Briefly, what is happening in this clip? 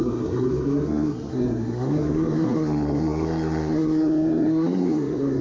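Honda XR100's air-cooled single-cylinder four-stroke engine heard from on board while lapping a dirt flat track, revving up along the straights and dropping off several times as the throttle is rolled off into the corners.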